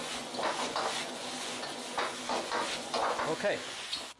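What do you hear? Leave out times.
Stir-fry sizzling in a metal wok over a gas wok burner, with a metal ladle clanking against the wok as the food is tossed.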